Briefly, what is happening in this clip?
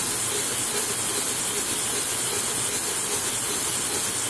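Sanford surface grinder's freshly balanced wheel grinding a planer gauge on the magnetic chuck: a steady high hiss of abrasive on steel.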